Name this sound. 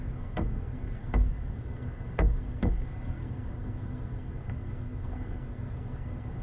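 spatula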